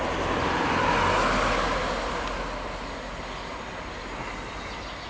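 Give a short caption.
Cars passing on a street.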